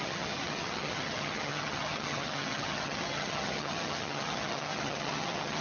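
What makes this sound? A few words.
river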